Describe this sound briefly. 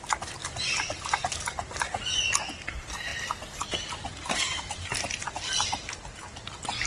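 German shepherd puppy chewing and gnawing a raw chicken leg quarter, with irregular crunches and clicks as it bites into the meat and bone.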